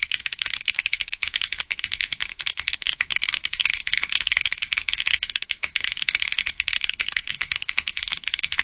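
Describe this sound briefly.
Fast, continuous typing on an Arc60 mechanical keyboard with a POM plate and EMT v2 switches: a dense, steady stream of key clacks.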